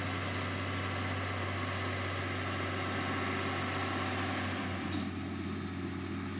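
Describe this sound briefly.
Diesel engine of heavy road-construction machinery running steadily with a deep, constant hum.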